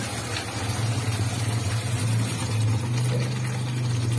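Onion-tomato gravy simmering in a steel wok on a gas stove, with a steady low hum underneath and no sharp sounds.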